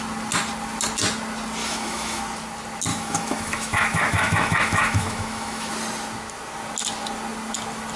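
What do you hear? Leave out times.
Light clicks and taps of small plastic and metal phone parts and hand tools being handled as a smartphone's motherboard is fitted into its frame.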